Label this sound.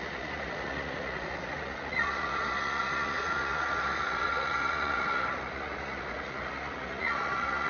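model train horn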